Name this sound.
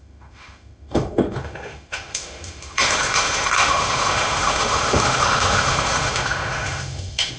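water tap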